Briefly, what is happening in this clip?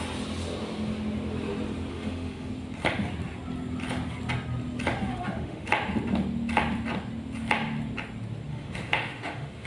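Kitchen knife chopping carrot on a plastic cutting board.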